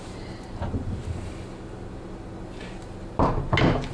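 Two loud knocks about half a second apart near the end, over a faint steady hum.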